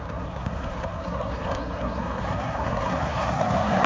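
A golf cart running along a gravel road toward the listener, growing steadily louder as it comes nearer, its tyres crunching on the gravel.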